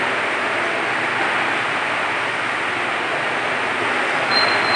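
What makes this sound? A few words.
background noise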